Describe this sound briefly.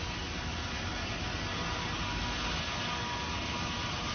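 Steam sawmill's large circular head saw and log carriage running.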